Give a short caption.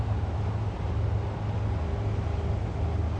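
Diesel engines of a Rhine push convoy passing on the river: a steady low drone with a faint, even hum above it.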